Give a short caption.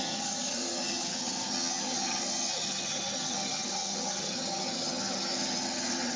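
Kobalt wet tile saw running with its blade cutting through a firebrick: a steady motor hum under a loud grinding hiss.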